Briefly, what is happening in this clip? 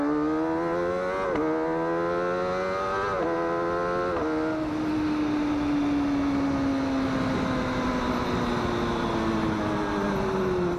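Sport motorcycle engine pulling away: the revs climb.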